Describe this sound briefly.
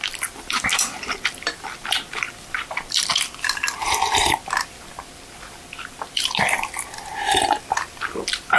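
Close-miked wet chewing of a mouthful of spicy bibim noodles and raw beef, with many small crisp mouth clicks.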